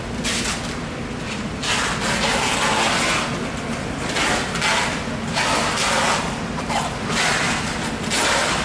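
A large knife scraping and slicing along a giant bluefin tuna's skin and flesh in repeated strokes, about seven of them, each under a second or two long, over a steady low hum.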